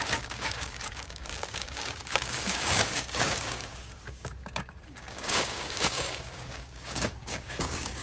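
Clear plastic packaging bag crinkling and rustling in irregular bursts as it is pulled off a folded electric scooter.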